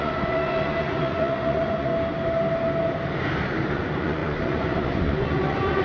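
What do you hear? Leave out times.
Train horn sounding two long steady blasts.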